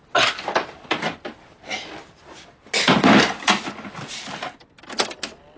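Rustling and handling noises as a recording device is picked up and set down, loudest a little past the middle, then a few sharp clicks near the end as its record button is pressed.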